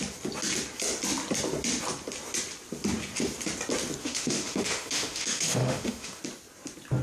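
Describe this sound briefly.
Alaskan malamute puppy spinning after its tail on a hardwood floor: its claws click and scrabble rapidly on the boards.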